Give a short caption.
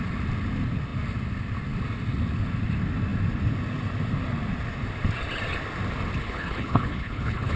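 Sea waves washing and breaking against rocks right below, with wind buffeting the microphone.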